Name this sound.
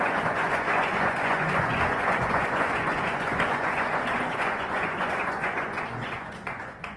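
applause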